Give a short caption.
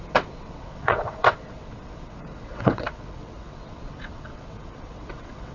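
Irregular sharp knocks and clicks of hand tools and chainsaw parts being handled and set down on a workbench.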